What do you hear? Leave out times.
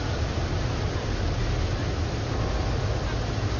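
Steady roar of rushing water from a waterfall and rocky stream, an even noise with a heavy low rumble.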